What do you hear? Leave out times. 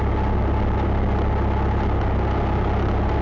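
John Deere 318 garden tractor's Onan flat-twin engine running steadily under way, loud and close.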